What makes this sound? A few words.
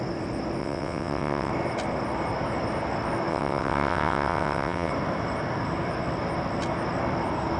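jet airliner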